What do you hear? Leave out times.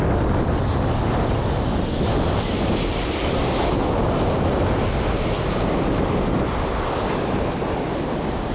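Ocean surf breaking and washing over shoreline rocks, a continuous rushing roar, with wind buffeting the microphone.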